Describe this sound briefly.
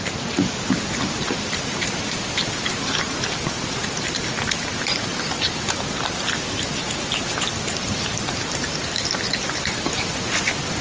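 A cat eating soft, rehydrated dehydrated cat food from a bowl: faint, wet chewing with a steady run of small clicks and smacks.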